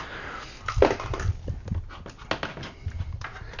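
Plastic screwdriver bit case being handled and opened: a soft rustle, then a series of short clicks and knocks from the case's clasp and lid, beginning about a second in.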